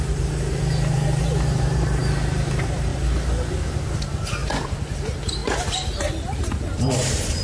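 A motor vehicle's engine runs low and steady through the first half, then fades. Two sharp knocks come about a second apart, and a short voice is heard near the end.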